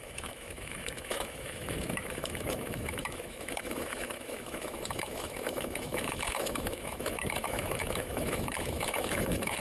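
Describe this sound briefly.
Mountain bike riding fast down a rocky trail: tyres crunching over loose stones and the bike rattling, with many sharp knocks.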